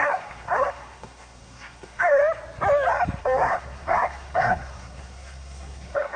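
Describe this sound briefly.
Hunting dogs baying and yelping, one cry after another with a few short pauses, including some longer drawn-out howls.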